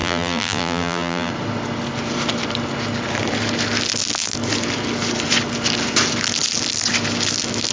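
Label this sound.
leaves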